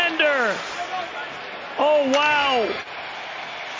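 A male commentator's voice in two drawn-out exclamations, one falling in pitch at the start and another about two seconds in, over faint arena background noise.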